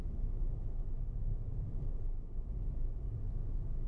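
In-cabin noise of a Honda Civic 2.2 i-DTEC, a four-cylinder turbodiesel, on the move: a steady low rumble of engine and road noise.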